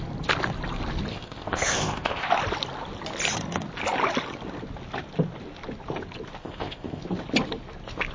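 Small inflatable dinghy being rowed and brought alongside a wooden dock: splashing swishes of the oars, then scattered knocks and clicks of the boat and a mooring line being handled.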